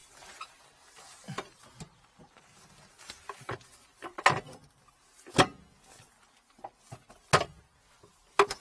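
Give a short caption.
Hands-on work noise: scattered clicks, knocks and rustling as gloved hands handle plastic hoses and a plastic cover.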